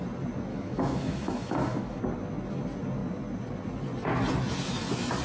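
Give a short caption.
Stiff paper shopping bag being handled and turned over: paper rustling and crinkling, with a few sharp crackles.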